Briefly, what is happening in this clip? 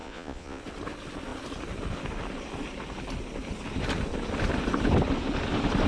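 Wind buffeting an action camera's microphone over the rumble and rattle of a mountain bike riding a rough dirt trail, rising and falling unevenly.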